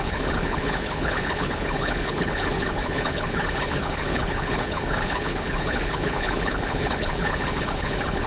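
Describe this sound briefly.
A dense, steady wall of noise from many video soundtracks layered over one another into one blur, with a fast, even ticking on top.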